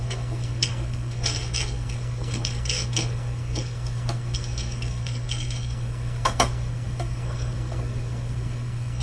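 Light metallic clicks and clinks of a stainless steel nut being spun onto a threaded steel rod by hand, with a sharper double click about six seconds in. A steady low hum runs underneath.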